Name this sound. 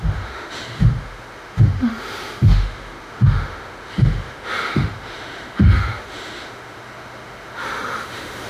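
thumps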